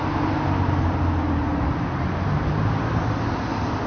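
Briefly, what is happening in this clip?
Steady road traffic: cars driving along the bridge's roadway, a continuous rumble with engine hum rising and falling.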